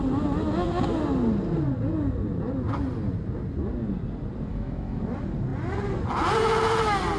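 Many motorcycle engines running in a slow-moving pack, their notes rising and falling as riders blip the throttle. One bike revs loudly about six and a half seconds in.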